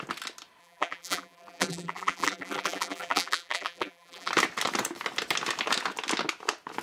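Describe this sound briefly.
Clear plastic bag crinkling in long bursts, with a few short pauses, as it is handled, slit open with a utility knife and the slingshot worked out of it.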